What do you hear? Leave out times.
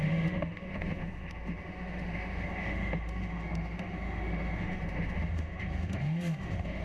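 Kart cross buggy's engine heard on board, running at steady high revs.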